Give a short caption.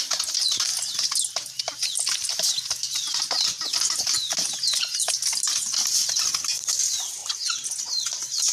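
A flock of chickens clucking as they peck grain from a feed bowl, with many quick taps throughout, over a steady high hiss.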